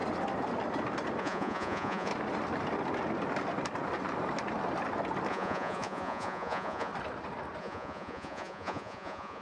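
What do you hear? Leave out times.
Quarry Hunslet 0-4-0 tank steam locomotive and its carriages running close past on narrow-gauge track, with the working locomotive and rapid clicking of wheels over the rails.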